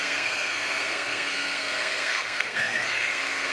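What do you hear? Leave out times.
Miter saw running and crosscutting small zebrawood blocks.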